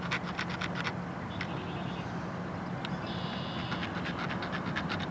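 Metal tool scraping in quick short strokes over an aluminium model-engine header pipe, roughening its surface so it will grip. A steady low hum runs underneath, with two brief high whines in the middle.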